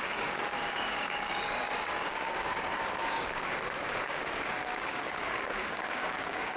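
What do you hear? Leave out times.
Concert hall audience applauding: dense, steady clapping throughout, with voices cheering and calling out above it.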